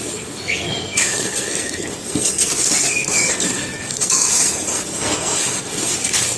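Dry, gritty cement crumbled and squeezed by hand: a steady gritty crunching and rustling of powder and small lumps, with frequent sharper crackles.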